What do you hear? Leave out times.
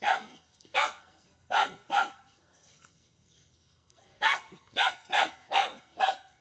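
Dog barking in rapid runs of short, sharp barks.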